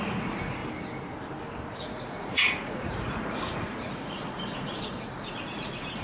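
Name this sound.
ring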